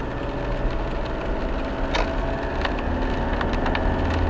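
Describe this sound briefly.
Inside the cabin of an Isuzu MU-X driving in rain: steady engine and wet-road tyre noise, with many scattered sharp ticks of raindrops hitting the windscreen.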